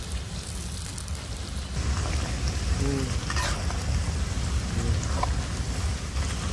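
Sliced onions deep-frying in hot oil in an iron kadai: a steady, rain-like sizzle of bubbling oil that gets louder about two seconds in, with a low rumble underneath. A slotted spoon stirs and lifts the onions as they fry toward golden brown.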